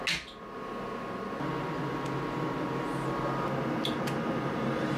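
Laser head snapping onto its magnetic docking station with one sharp click just after the start. About four seconds in come two light clicks as the red arming button on the laser's CNC adapter is pressed, over a steady hum.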